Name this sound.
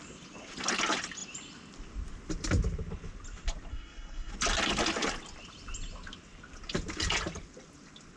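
water lapping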